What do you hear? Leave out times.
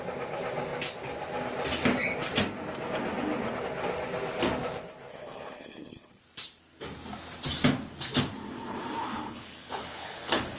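Plastic bottle blow moulding machine running: a steady hum with frequent clanks and repeated hisses of compressed air.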